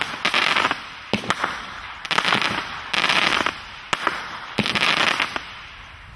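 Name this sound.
fireworks cake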